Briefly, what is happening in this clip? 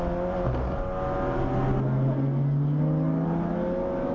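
Audi S3 race car's engine heard from inside the cockpit, accelerating hard through the gears.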